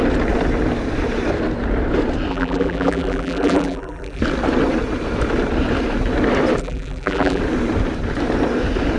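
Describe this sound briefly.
Mountain bike riding fast down a dirt trail: a steady noise of tyres rolling and the bike rattling over the ground.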